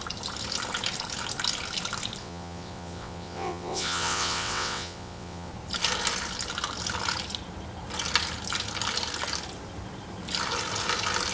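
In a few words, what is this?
pouring water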